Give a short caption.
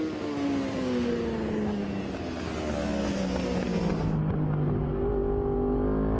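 Yamaha R1's inline-four racing engine heard from onboard, revving up through the gears and dropping off under braking several times.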